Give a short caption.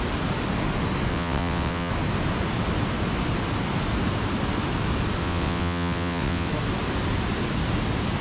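Waterfall rushing.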